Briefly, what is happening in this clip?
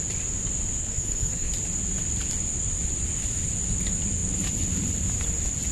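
Insects droning steadily at a high pitch, with a low rumble underneath and a few faint scattered clicks.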